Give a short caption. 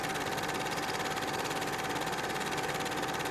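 8 mm film projector running: an even mechanical whirr and clatter with a steady whine that does not change, the only sound on the track of a silent home movie.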